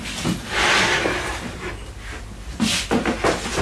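Steinway model B grand piano keyframe with its keys being slid off a wooden workbench and moved. A rubbing slide comes about a second in, then several light wooden knocks near the end as it is handled and set down.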